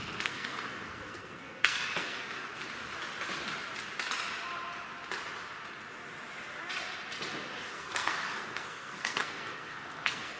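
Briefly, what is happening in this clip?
Ice hockey play in a rink.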